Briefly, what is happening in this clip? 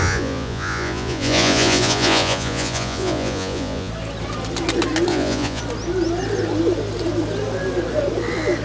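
Domestic pigeons cooing continuously.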